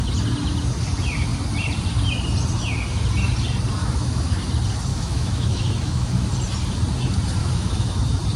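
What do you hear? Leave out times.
Outdoor backyard ambience.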